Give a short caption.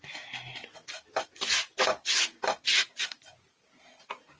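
Silicone spatula scraping and pushing a crumbly besan-and-ghee mixture around a nonstick pan as it roasts.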